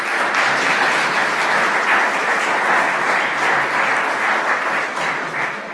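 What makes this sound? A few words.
applause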